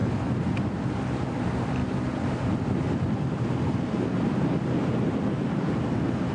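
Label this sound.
sailboat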